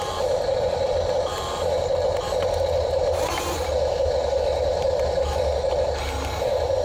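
RC excavator's electric motors running steadily as the model swings its loaded bucket over a dump truck, with a brief rattling burst about three and a half seconds in.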